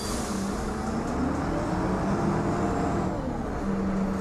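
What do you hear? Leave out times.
Interior noise of a Karosa B961 articulated diesel city bus: the engine runs with a steady low hum.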